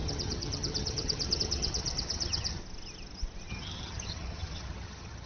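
A songbird sings one rapid, even trill of about two and a half seconds, followed by a few short chirps and whistles. Wind buffets the microphone with a gusty low rumble underneath.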